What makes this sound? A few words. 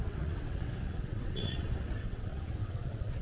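motorcycle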